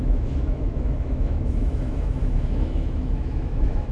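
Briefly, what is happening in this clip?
JR West KiHa 47 diesel railcar running on the line, heard from inside the car: a steady rumble of engine and wheels on rail.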